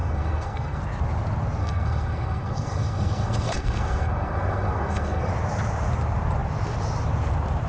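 A golf iron striking the ball from the semi-rough: a single sharp crack of the club meeting ball and turf about three and a half seconds in, over steady low outdoor background noise.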